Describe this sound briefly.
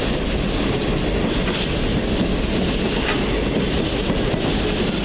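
Wagons of an intermodal freight train rolling steadily through the station, wheels clattering over rail joints with a steady rumble and now and then a faint, brief wheel squeal.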